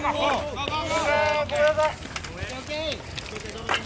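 Players' voices on a baseball field calling out in long, drawn-out shouts for about three seconds, with one sharp knock near the end.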